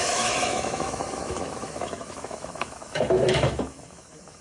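Chicken stock poured from a measuring jug into a hot pan of frying rice and vegetables, the liquid splashing and hissing and dying away over about three seconds. A brief louder clatter comes about three seconds in.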